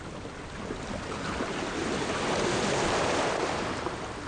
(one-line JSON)
{"title": "Jizanmilek, Koto island - Sound of the waves", "date": "2014-10-29 13:31:00", "description": "Sound of the waves\nZoom H6 +Rode NT4", "latitude": "22.06", "longitude": "121.57", "altitude": "9", "timezone": "Asia/Taipei"}